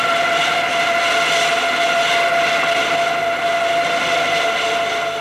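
Metal-cutting lathe taking a turning cut, the tool on the spinning workpiece giving a steady whine with overtones over the machine's noise. It fades away near the end.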